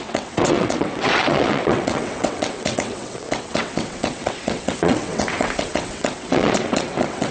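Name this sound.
fireworks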